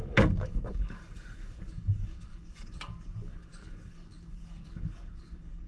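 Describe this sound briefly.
Close rustling and scraping of a person working in a cramped space.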